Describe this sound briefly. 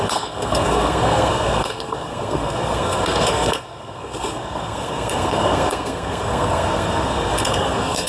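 Metal clicks and scraping as pliers grip and twist a GMC pickup starter's Bendix drive gear assembly during disassembly.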